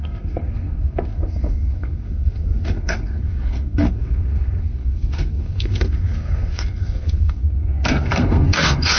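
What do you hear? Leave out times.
Hand tools and metal parts being worked on a steel equipment cabinet: scattered clicks and knocks.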